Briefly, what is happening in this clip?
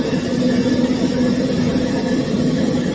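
Pet grooming dryer running steadily: a constant blowing hum with a steady low tone.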